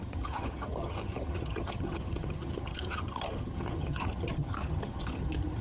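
Close-miked biting and chewing of homemade pizza, with crisp crunches of the crust coming at irregular moments; the sharpest crunches fall about three seconds in and near the five-second mark.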